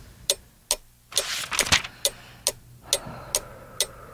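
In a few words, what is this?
clock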